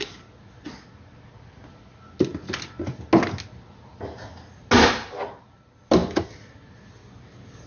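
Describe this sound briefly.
Kitchen cupboard doors and their contents being handled.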